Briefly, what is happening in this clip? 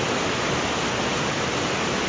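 Waterfall water rushing, a steady even noise. It steps up or down in level a few times.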